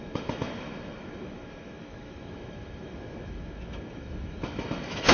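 Steady wind and ship noise with a few sharp clicks, then right at the end a loud, very short burst of gunfire from a shipboard weapon that fades away after it.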